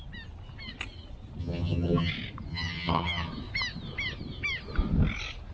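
A bird calling over and over in short, curved chirps, two or three a second. From about two seconds in there are several bursts of splashing as the hooked tararira thrashes at the surface and is lifted out.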